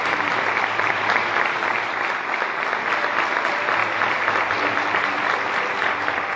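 A congregation applauding: a steady round of many hands clapping, easing off slightly near the end.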